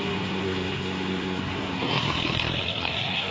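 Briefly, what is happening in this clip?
Sonalika MM-39 tractor's diesel engine running under load, hauling a brick-laden trolley.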